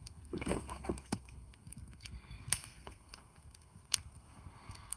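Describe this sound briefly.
Campfire burning faintly, wood giving off sharp, irregular pops and crackles.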